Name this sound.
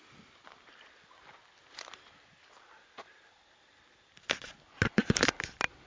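footsteps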